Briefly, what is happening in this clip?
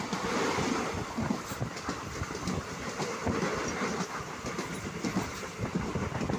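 Express passenger train running at speed, heard from inside a coach: a steady rumble with the wheels clattering over the rails.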